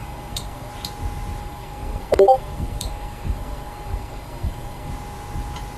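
Computer mouse clicking a few times, spaced out, with one louder knock that rings briefly about two seconds in, over a faint steady hum.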